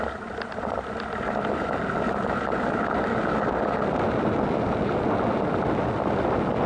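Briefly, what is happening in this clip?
Wind buffeting the microphone of a moving camera, mixed with the rumble of wheels rolling over brick paving stones.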